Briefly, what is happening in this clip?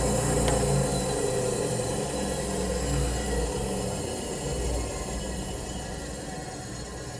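Delta 9-inch benchtop bandsaw running unloaded and gradually winding down, its motor and wheel hum fading steadily.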